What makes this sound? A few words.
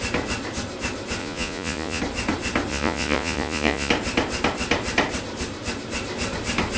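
power hammer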